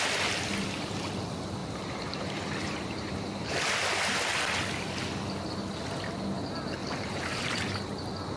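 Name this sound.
waves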